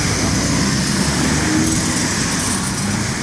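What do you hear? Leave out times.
Road traffic: steady engine and tyre noise from passing vehicles, with low engine hum that shifts as different vehicles go by.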